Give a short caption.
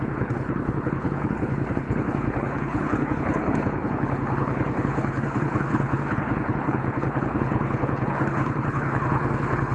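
A vehicle's engine idling steadily with a constant low hum while the vehicle sits stopped.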